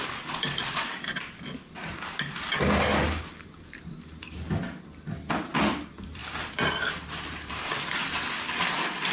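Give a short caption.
Metal spoon scraping and clinking against a plate while eating.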